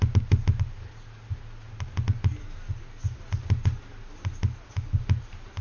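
Typing on a computer keyboard: irregular runs of sharp key clicks, each with a dull thump, broken by short pauses.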